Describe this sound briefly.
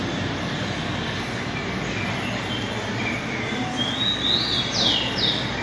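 Birds chirping in bursts of quick, high twittering notes, in several clusters, over a steady low hum.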